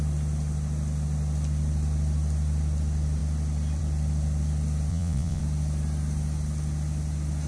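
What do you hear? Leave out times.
Diesel locomotive engine running steadily, a constant low hum with no change in pitch or level.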